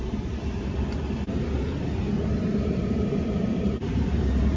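A heavily loaded truck driving, heard from inside the cab: a steady low road and engine rumble, with the engine note growing a little stronger in the second half.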